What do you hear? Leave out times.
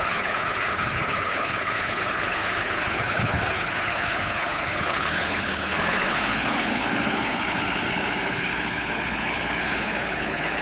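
Massey Ferguson 385 4x4 tractor's four-cylinder diesel engine running steadily and loudly as the tractor drives.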